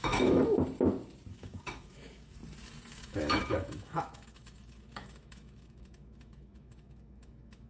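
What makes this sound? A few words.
frying pan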